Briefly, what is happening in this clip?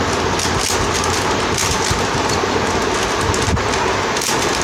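Plastic clicks and clacks of a stickerless 3x3 Rubik's cube, its layers turned quickly by hand in short irregular flurries.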